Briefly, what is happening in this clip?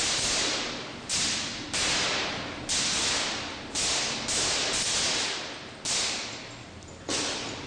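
Violin played in hard, scratchy accented bow strokes.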